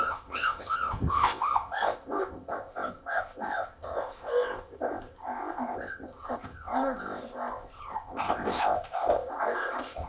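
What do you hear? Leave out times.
Young Labrador puppies squeaking and whimpering as they play together.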